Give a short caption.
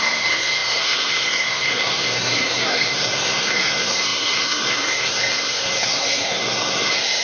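Boeing 747's jet engines at taxi power: a steady rumble and hiss.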